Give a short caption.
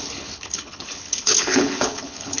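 Wooden spatula stirring and scraping thick chicken masala around a non-stick pan in repeated irregular strokes, the curry sizzling as the meat is fried down in its own juices.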